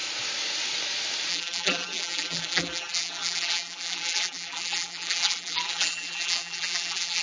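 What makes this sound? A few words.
frying pan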